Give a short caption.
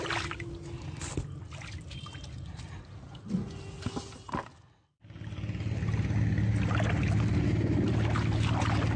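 Muddy water trickling and sloshing with light knocks.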